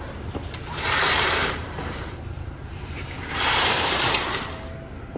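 Floor-length curtain pulled aside by hand: two swishes of fabric sliding, about two and a half seconds apart, the second with a small click.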